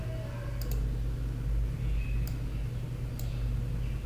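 Computer mouse clicks: a quick double click just under a second in, then two single clicks, over a steady low electrical hum.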